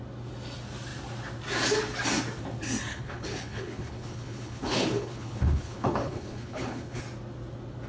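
A person sniffling and breathing in short, noisy bursts, with a sharp thump a little past halfway, over a steady low hum.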